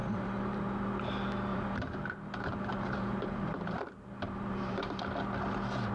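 Plastic food containers knocking and clattering against each other and a refrigerator's shelf as they are handled and slid out, a series of sharp little clicks and taps over a steady low hum.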